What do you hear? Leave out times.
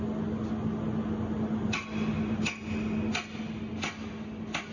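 Metal forcible-entry tools hammering on a steel door training prop.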